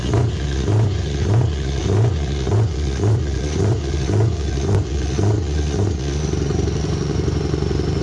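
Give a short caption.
Scania V8 diesel truck engine heard at the side-exit exhaust pipe. It runs with a pulsing beat.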